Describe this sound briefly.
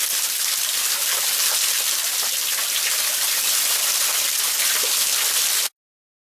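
Small waterfall running down a mossy rock face, its streams and drops splashing steadily onto rocks and a shallow pool below.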